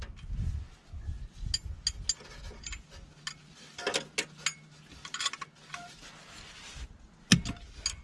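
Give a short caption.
Quarter-inch ratchet on an 8 mm Allen socket loosening a gearbox fill plug, with a 22 mm spanner on its handle for leverage. The pawl clicks and the tools tap against metal in an uneven run of clicks.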